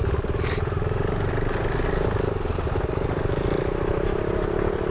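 KTM 390 motorcycle's single-cylinder engine running steadily in low gear at slow speed on a loose gravel track, with a brief sharp clatter about a second in.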